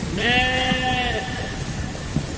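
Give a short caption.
Sheep bleating, three bleats in turn.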